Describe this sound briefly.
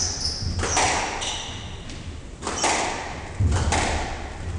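Squash rally.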